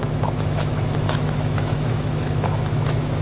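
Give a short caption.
A person chewing a mouthful of sandwich with closed lips: faint, irregular wet mouth clicks over a steady low hum.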